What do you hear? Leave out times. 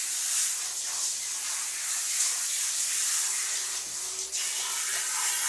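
Handheld shower head spraying water over a dog in a shower stall: a steady hiss, with a few brief knocks.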